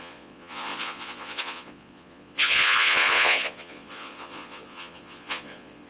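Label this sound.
screws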